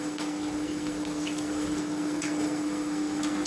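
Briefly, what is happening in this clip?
Metal spoons clinking now and then against metal bowls of soup as two people eat: a few light, spread-out clicks.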